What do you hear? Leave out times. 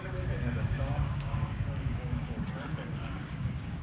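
Indistinct voices talking throughout, over a steady low rumble.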